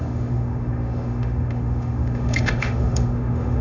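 Plastic housing halves of a Ryobi P737 cordless air compressor being handled and pressed together, giving a few light plastic clicks and knocks about two and a half to three seconds in, over a steady low hum.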